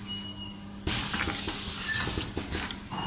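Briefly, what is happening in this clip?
Rotary cup filling and sealing machine running with a steady low hum and light mechanical clicks.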